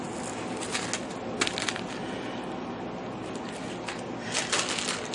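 Small plastic zip bags of diamond painting drills being handled: faint crinkling and rustling with a few light crackles, a small cluster of them near the end.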